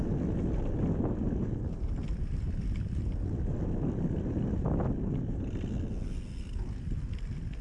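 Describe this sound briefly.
Wind rushing over the microphone of a handlebar-mounted camera while a mountain bike is ridden over grass and paving.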